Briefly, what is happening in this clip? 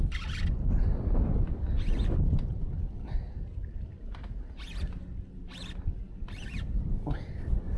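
Wind rumbling on the microphone on a small fishing boat, swelling and easing, with scattered clicks and knocks while a hooked barramundi is played on rod and reel.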